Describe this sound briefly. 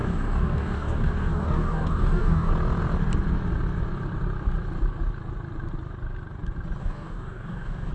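Kart engine running hard on track, heard onboard.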